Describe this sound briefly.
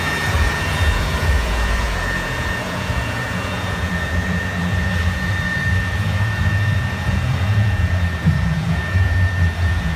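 A steady air-blower drone with a constant thin whine, the kind of electric blower that keeps a walk-in plastic bubble inflated.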